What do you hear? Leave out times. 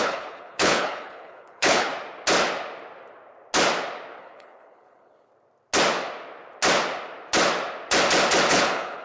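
Wolf A1 piston-driven AR-15 upper (Taiwanese T91 pattern) firing 5.56 mm 55-grain Lake City ball in semi-automatic: about thirty shots at an uneven pace.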